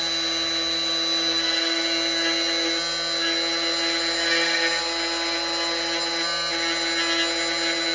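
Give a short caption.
High-speed rotary tool with a small grinding point running and grinding a slot into a 1045 steel eccentric shaft.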